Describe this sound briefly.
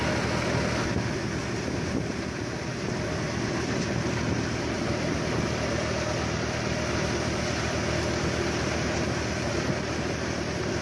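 Tractor-driven harambha thresher running steadily under load as crop is fed in: the tractor engine's drone mixed with the whirring threshing drum and blower and the rushing hiss of straw and chaff being blown out.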